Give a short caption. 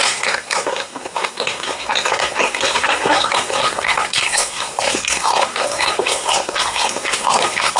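Close-miked eating of a kielbasa sausage: repeated biting and chewing with a dense run of wet smacking and clicking mouth sounds.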